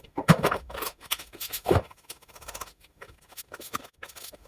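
Irregular light clicks and taps of small tools and parts being handled, several a second.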